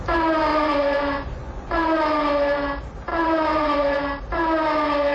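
Train horn sounding four long blasts, each about a second long and sliding slightly down in pitch, over a steady low rumble.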